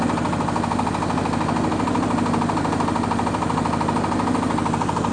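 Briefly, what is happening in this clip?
Small engine of a rice-milling machine running steadily at working speed, with a fast, even beat.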